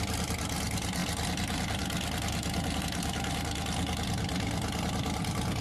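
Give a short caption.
Supercharged V8 of a Holden VL Commodore running hard through a burnout, its rear tyres spinning and smoking; the engine note holds steady.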